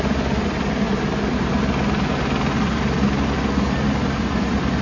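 Helicopter flying low overhead, its rotor and engine running steadily with a fast, even beat.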